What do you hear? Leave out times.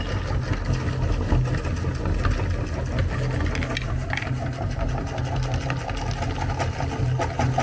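Motor-driven aluminium meat grinder running steadily while it grinds chocolate candy balls and forces them out through the perforated plate.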